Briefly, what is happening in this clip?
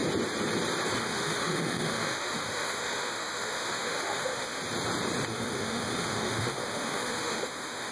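Heavy thunderstorm rain pouring steadily onto pavement and cars.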